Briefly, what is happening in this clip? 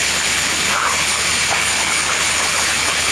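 Lowland rainforest ambience: a steady high insect drone.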